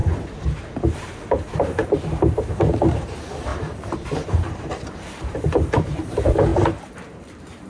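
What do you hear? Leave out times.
Hands rolling and pressing a rope of buttered dough on a round wooden board.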